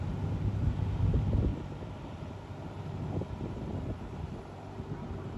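John Deere tractor's diesel engine running steadily while it tills a flooded rice paddy. It is loudest in the first two seconds, then quieter as the tractor pulls away.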